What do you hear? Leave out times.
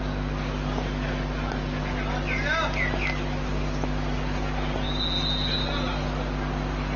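Outdoor ambience at a cricket ground between deliveries: faint distant voices over a steady low hum.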